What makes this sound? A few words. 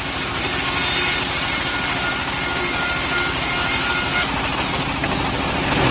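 bandsaw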